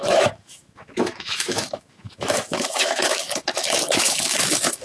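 Cellophane shrink-wrap being picked at and torn off a cardboard trading-card box, crinkling irregularly from about two seconds in. A brief handling noise as the box is picked up near the start.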